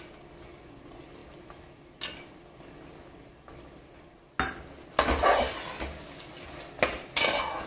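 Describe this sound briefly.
A steel slotted spoon stirring green peas and vegetables in an aluminium pressure cooker, scraping and clinking against the metal pot. A few light taps come first.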